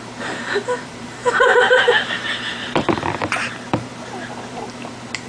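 A baby's short, choppy vocal sounds: a quick run of four or five 'ah' pulses about one and a half seconds in, as she sputters water back out of her mouth. A few sharp, wet mouth clicks follow.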